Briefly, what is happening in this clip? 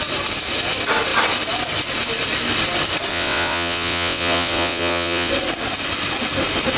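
Electric arc welder's arc sizzling and crackling steadily as a bead is laid on a steel truck wheel rim, welding in a replacement plate to repair a broken rim.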